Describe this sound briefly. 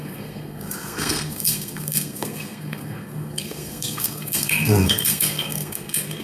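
A man eating a spoonful of soup: small mouth and chewing clicks scattered throughout, over a steady low hum.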